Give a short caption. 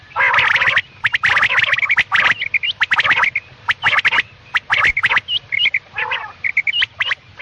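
Quail calling: short notes repeated in quick succession with only brief pauses, from a quail-call recording of the kind played as a lure for quail hunting.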